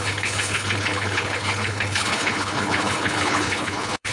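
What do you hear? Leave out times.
Metalworking lathe running, its motor giving a steady hum while a cutting tool turns down a metal shaft.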